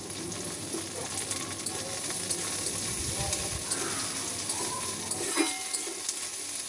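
Sliced onion and whole garlic cloves sizzling and crackling in hot mustard oil in a kadai as they are fried until brown, with the pieces being stirred in the pan.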